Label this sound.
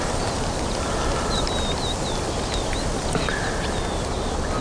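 outdoor ambience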